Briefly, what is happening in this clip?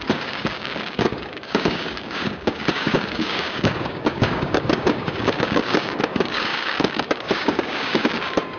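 Aerial fireworks show.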